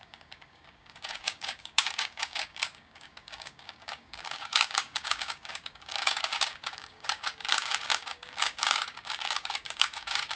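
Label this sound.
Rubik's cube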